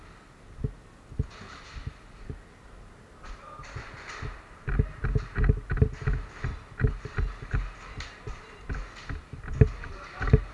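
Muffled low thumps and knocks from the player's own footsteps and gear close to the camera, a few at first and then coming fast and irregular from about halfway in, with two louder knocks near the end.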